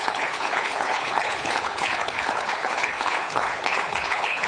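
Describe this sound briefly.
Church congregation applauding: a loud, steady clatter of many hands clapping.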